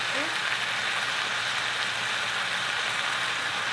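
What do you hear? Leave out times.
Chicken pieces in a chili-paste sauce frying in a stainless steel pot, with a steady, even sizzle.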